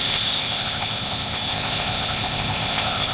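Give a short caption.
Large vertical band saw running steadily as a red mahogany plank is fed through its blade.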